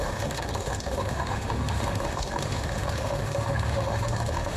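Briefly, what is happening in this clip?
Water trickling steadily down a small tabletop cascade fountain, spilling in thin streams from one pot into the next.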